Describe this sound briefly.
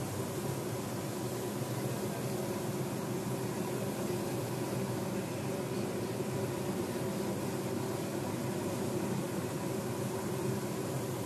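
Impulse (Pelton wheel) turbine test rig running, its nozzle jet driving the runner: a loud, steady machine drone with a low hum and a hiss of water spray.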